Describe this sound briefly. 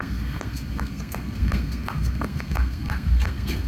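Bubbles of a silicone pop-it fidget toy being pressed down with the fingers, each one giving a short sharp pop.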